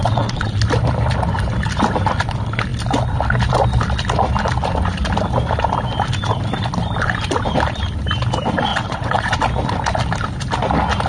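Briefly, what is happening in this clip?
Clothes hand-washed in a plastic basin of soapy water, with rapid irregular splashing and sloshing as the wet fabric is scrubbed.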